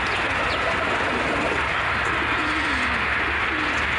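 Domestic pigeons cooing: a few low, wavering coos one after another, over a steady background hiss.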